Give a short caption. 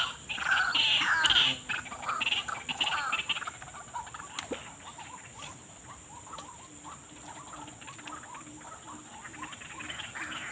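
Wild birds and frogs calling.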